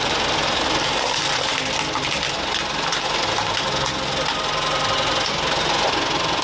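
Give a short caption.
Forklift engine running under load while wrecked car bodies crunch and crack as the crushed car is pressed onto the scrap stack.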